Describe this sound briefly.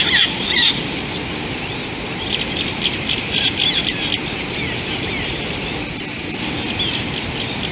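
A steady, high-pitched insect drone like a cricket chorus, with repeated short bursts of rapid chirping trills.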